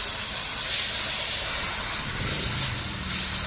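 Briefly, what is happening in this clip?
Embraer Legacy business jet's turbofan engines whining steadily at low thrust as it rolls along the runway after touchdown, a high-pitched whine over a hiss.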